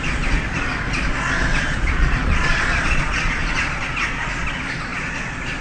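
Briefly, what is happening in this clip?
A huge flock of crows cawing, a dense chorus of many overlapping calls. Wind rumbles on the microphone underneath, rising in gusts a few times.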